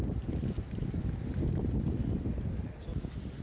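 Wind buffeting the microphone, an uneven low rumble, over faint wet sloshing as water is pressed out of a waterlogged backpack pulled from a canal.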